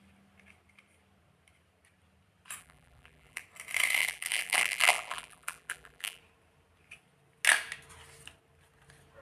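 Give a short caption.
Plastic toy fruit pieces and a plastic toy knife picked up and set down on a cutting board, in four short clattering bursts.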